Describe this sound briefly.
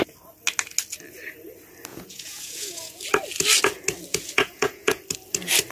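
Fresh herb roots and leaves being pounded with a hand-held stone on a flat rock.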